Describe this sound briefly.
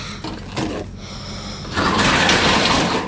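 Metal clunks, scrapes and rattles of a glass-top electric stove being tipped, lifted and shifted by hand.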